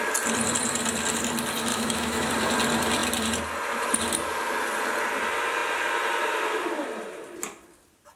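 Mini vertical mill's spindle motor running with a twist drill boring into a steel T-nut blank. The motor winds down, falling in pitch, and stops about seven and a half seconds in.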